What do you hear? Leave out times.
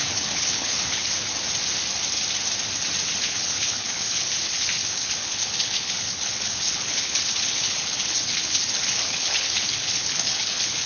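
Heavy rain falling steadily on concrete paving and garden foliage: a dense, even hiss of drops.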